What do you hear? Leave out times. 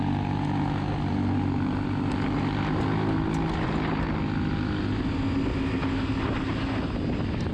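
ATV engine running continuously, its revs rising and falling several times as the throttle is worked.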